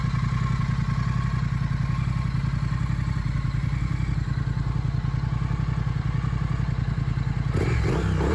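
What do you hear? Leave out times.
2018 Triumph Thruxton 1200R's 1200cc parallel-twin engine idling steadily through aftermarket Vance & Hines exhaust pipes.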